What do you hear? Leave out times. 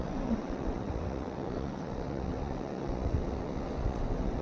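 Wind buffeting the microphone.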